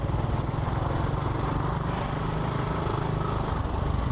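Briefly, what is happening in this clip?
Motorcycle engine running steadily at low speed in slow, heavy traffic, mixed with the engines of the motorcycles, motor tricycles and truck around it.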